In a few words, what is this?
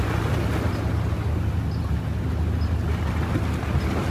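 boat engine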